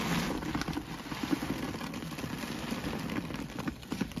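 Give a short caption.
Large sponges soaked in foamy pine-cleaner water being squeezed by gloved hands: wet squelching and liquid gushing and dribbling back into the bucket in repeated swells.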